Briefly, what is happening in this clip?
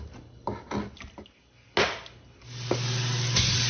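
Water bubbling at the boil in a pan, with a run of sharp knocks and clinks from cooking utensils.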